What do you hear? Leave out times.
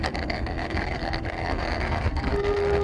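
Car crash impact.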